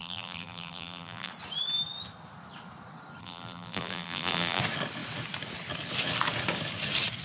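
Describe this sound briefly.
Wild birds chirping and calling, with many quick, sweeping notes.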